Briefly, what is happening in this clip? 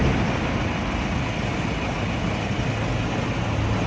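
A 1996 Mitsubishi 120 PS medium bus's diesel engine, heard from inside the cabin, pulling away.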